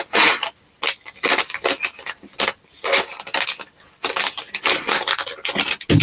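Clear plastic card sleeve and rigid top loader being handled as a trading card is slid into them: faint, scattered crinkles and scrapes of plastic.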